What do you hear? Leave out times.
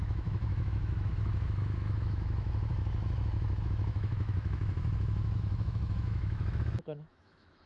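Motorcycle riding noise: the V-twin engine of a KTM 1290 Super Duke R running at road speed, with heavy wind rumble on the microphone.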